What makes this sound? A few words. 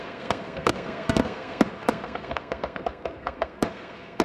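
fireworks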